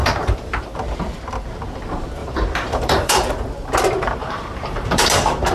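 Foosball in play: the hard ball knocking off the plastic men and table walls and the rods clacking, heard as a string of sharp, irregular knocks, the loudest cluster near the end.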